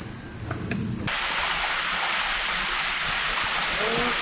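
Woodland ambience: a steady high-pitched insect drone for about the first second, then a sudden change to an even steady hiss, with two short low notes near the end.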